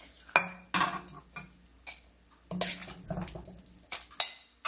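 A metal serving spoon scraping and knocking against a metal kadai and a plate as curry is spooned out, a handful of separate clinks and scrapes with short pauses between.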